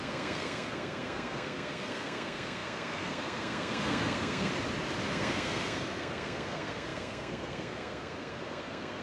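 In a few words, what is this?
ocean waves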